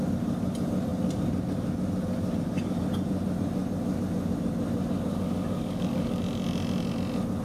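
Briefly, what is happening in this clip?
Small diesel shunting locomotive's engine running steadily with a low, even drone while the locomotive moves slowly, heard from inside its cab.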